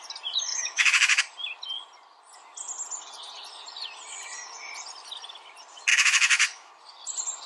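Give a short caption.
Many birds chirping, over a steady background hum of calls.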